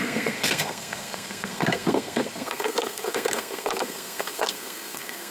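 Irregular light clicks and knocks of a screwdriver and fingers against the plastic dashboard trim while turning out the instrument cluster's Torx screws.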